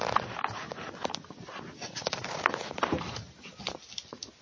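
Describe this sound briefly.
A red fox and a cat play-fighting: scuffling and rustling with many sharp clicks and knocks of paws and claws on a wooden box and sawdust.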